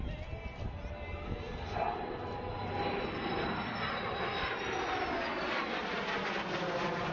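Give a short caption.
F-4 Phantom jet making a low pass.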